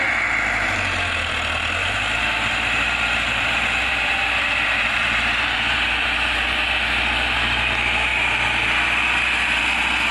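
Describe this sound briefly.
Farm tractor's diesel engine running steadily under load as it pulls a tine cultivator through ploughed soil.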